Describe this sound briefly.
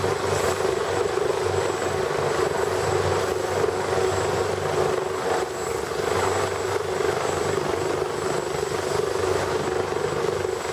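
AugustaWestland AW139 helicopter with twin turboshaft engines running on the ground, main and tail rotors turning, before lift-off. A loud, steady engine and rotor sound carries a thin, high turbine whine.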